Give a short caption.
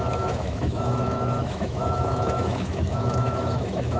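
Electrolux LAC17 top-loading washing machine agitating the wash.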